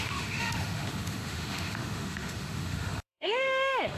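Steady low outdoor rumble with faint voices and a few light clicks. Near the end the sound cuts out for a moment, then a high voice holds a loud, drawn-out 'nooo' on one steady pitch for about half a second.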